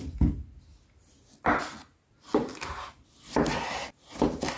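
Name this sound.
knife chopping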